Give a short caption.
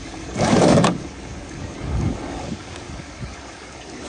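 Axial SCX6 1/6-scale RC crawler working over rocks, its ESC and cooling fan humming, with a shallow creek's running water beneath.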